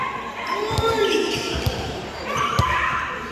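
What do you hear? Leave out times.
A basketball bouncing on a hard court floor, irregular dribbles and thuds echoing in a large covered hall, with players' distant voices in the background.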